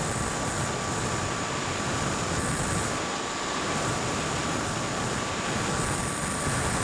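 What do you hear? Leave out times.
Battery-powered RC model plane in flight.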